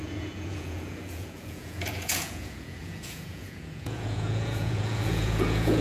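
A steady low hum that grows louder about four seconds in, with one sharp tap a little past two seconds.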